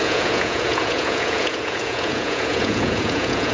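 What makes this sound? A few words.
rain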